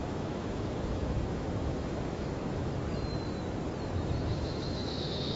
Soundscapes > Nature
Quiet forest ambience recorded
Recorded with MKH8040 and MixPRE 6 II. Looking for feedback because to me this sounds very hissy. Is it something wrong with my gear or setup or this the best this setup can do? Thanks!